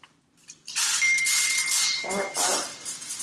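Aluminium hair-colouring foils crinkling and rustling as they are picked up and handled, starting about half a second in, with a thin steady high tone sounding through the middle.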